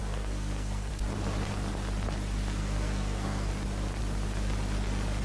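Steady low hum and hiss with scattered faint clicks and crackles: the background noise of an old film soundtrack.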